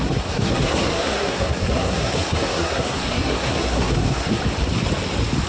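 Small waves breaking and washing up on a lakeshore, with wind gusting on the microphone.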